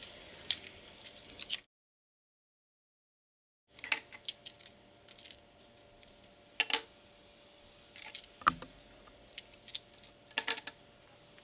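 Hard plastic clicks, taps and light rattles as a cassette-tape-shaped USB hub and its clear plastic case are handled, with a USB plug pushed into the hub near the end. The sound cuts out completely for about two seconds near the start.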